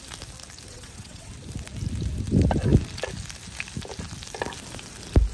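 Sliced red onions sizzling in oil in a nonstick frying pan, stirred with a spatula that clicks and scrapes against the pan. A louder stretch of stirring comes about halfway through, and there is a sharp knock near the end.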